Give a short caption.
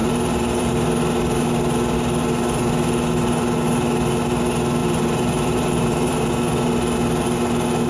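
Film projector running: a steady mechanical whir with a constant hum.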